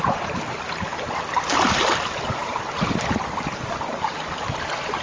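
Water splashing and gurgling irregularly along the hull of a Pearson 23 sailboat under sail, with a louder splash about two seconds in.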